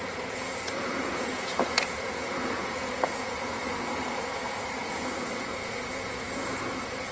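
Disturbed honeybees buzzing in a steady drone around their opened hive, a colony stirred up by being handled. A few faint clicks about two seconds in and again near three seconds.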